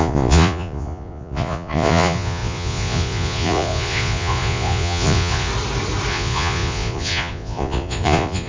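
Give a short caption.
Dishes being washed by hand in a stainless steel kitchen sink: water running from the tap.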